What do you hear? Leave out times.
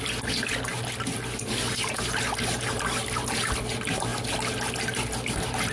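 A plastic dish brush scrubbing a burned wood board under water in a tub, with splashing, dripping and brush scratches, cleaning the char off the burned pattern.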